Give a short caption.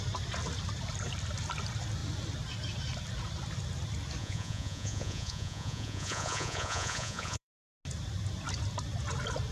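Water splashing and sloshing as macaques wade and swim in a shallow pond, over a steady low rumble.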